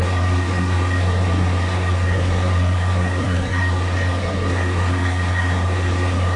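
Boat's outboard motor running at a steady speed: a low, even hum with a faint high whine over it. A single click sounds just after the start.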